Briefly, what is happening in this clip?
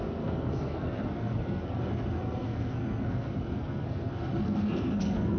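Konstal 105Na tram running along the track, heard from inside the car.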